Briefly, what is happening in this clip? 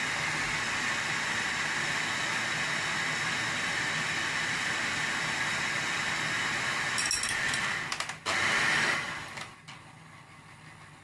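Electric hand mixer whisking egg whites in a bowl.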